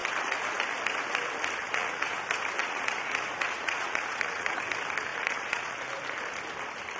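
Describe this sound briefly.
Crowd applauding.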